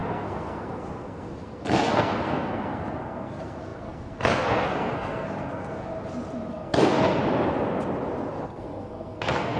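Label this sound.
boom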